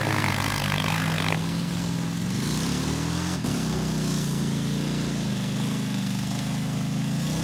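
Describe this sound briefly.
Pickup truck engine revving in the mud, rising and easing off over and over, its pitch climbing and dropping.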